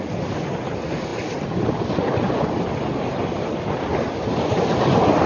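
Sea surf with strong wind on the microphone, swelling louder about four and a half seconds in and easing again.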